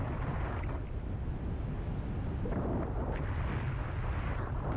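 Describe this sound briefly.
Wind buffeting the microphone during a paraglider flight: a loud, constant low rumble with irregular gusts that swell and fade.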